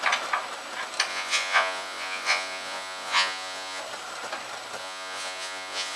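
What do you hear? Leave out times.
A ratcheting wrench clicks in a run of irregular strokes.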